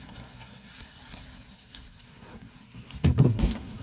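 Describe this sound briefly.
Mantis shrimp being shaken out of a mesh net trap into a plastic basket: three or four bouts of rustling, clattering and dull knocks as the catch drops in.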